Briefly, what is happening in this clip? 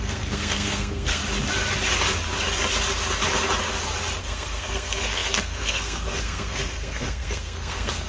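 Plastic-backed puppy pad and cotton blanket rustling and crinkling as they are handled and tucked in around the dog in a whelping bed.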